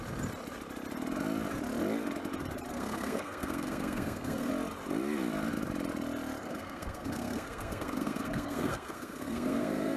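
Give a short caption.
Dirt bike engine revving up and down with the throttle as the bike climbs loose, rocky ground, with stones clattering under the tyres now and then.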